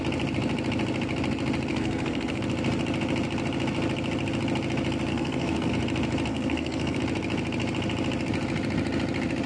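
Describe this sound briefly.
Fishing boat's engine running steadily as the boat moves along on calm water: an even hum with a constant rushing noise over it.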